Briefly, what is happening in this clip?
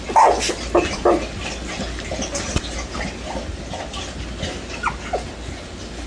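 Young poodle puppies whimpering and squeaking as they play.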